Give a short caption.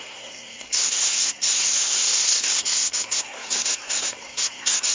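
Air spray gun spraying finish onto a wooden chair: loud bursts of hissing air.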